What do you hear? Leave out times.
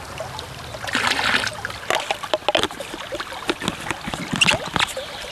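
Water trickling as a plastic bottle is filled in a shallow stream.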